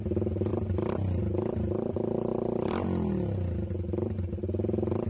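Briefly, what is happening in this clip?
Suzuki Raider 150 carburetted single-cylinder four-stroke engine running through a Charama 9 conical open exhaust, loud, with short throttle blips that rise and fall back.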